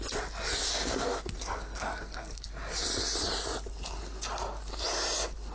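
Close-miked eating sounds: wet chewing, smacking and slurping, with noisy breaths and sniffs. Gloved hands pull apart soft, saucy sheep's-head meat.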